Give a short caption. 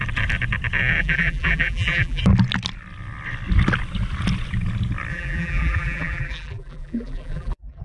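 Sea water sloshing and rushing against an action camera held by a snorkeler as it dips under and breaks the surface.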